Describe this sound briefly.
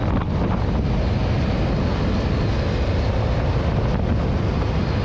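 Honda Africa Twin adventure motorcycle's engine running at a steady cruise along a dirt track, with wind noise on the microphone.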